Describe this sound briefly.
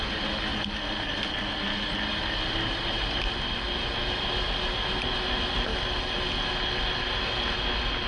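Riding an electric bike: wind buffeting the microphone and tyre rumble.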